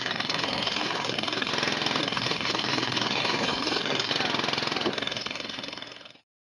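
Small boat motor running steadily, with a faint bird call late on. The sound fades and cuts to silence about six seconds in.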